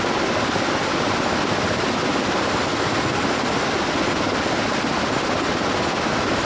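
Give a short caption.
Steady rush of whitewater river rapids, an even hiss with no distinct splashes or strokes standing out.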